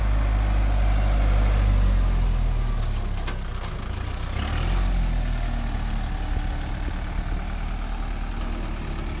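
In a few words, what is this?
tractor engine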